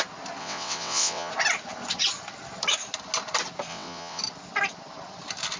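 Scattered clicks and light metal knocks from parts of a tow-behind broadcast spreader being handled and fitted together, the sharpest knock about a third of half a second in.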